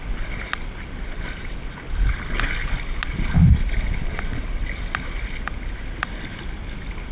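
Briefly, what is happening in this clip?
River water splashing and lapping close around an inflatable tube drifting downstream.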